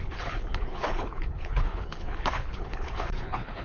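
Footsteps of hikers walking on a sandy, gravelly dirt trail, about two to three steps a second, over a low steady rumble.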